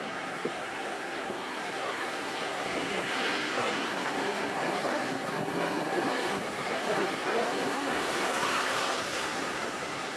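Iyotetsu streetcar rolling past on street track, its wheels clattering over the rails with some squeal. The rumble grows louder about two and a half seconds in as the car draws close, mixed with passing road traffic.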